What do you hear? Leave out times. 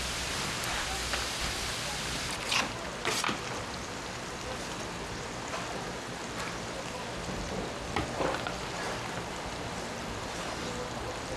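Pork offal sizzling on a large iron griddle, with scattered sharp clicks and scrapes of utensils on the metal.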